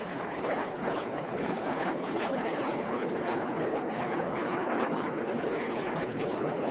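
Several BAE Hawk T1 jets flying overhead in formation, their Adour turbofans making a steady rushing jet noise.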